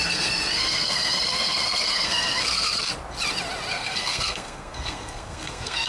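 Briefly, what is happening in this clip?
Electric motor and gearbox of an Axial SCX10 RC crawler whining under throttle: a 21-turn brushed Traxxas motor.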